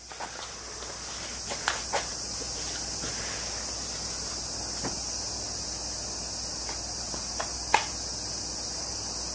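Steady, high-pitched chorus of insects chirring, with a few light knocks and clicks, the sharpest about seven and a half seconds in.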